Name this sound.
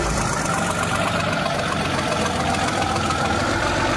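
truck engine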